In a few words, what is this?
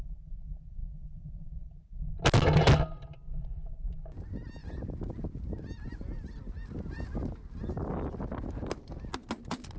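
shotgun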